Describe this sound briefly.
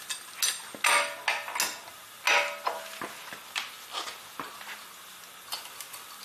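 Metal hand tools clinking and clanking: a 30 mm socket and long bar being handled and fitted onto a car's front axle spindle nut.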